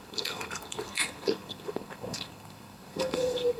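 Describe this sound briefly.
A person chewing soft bread with fried egg close to a clip-on microphone.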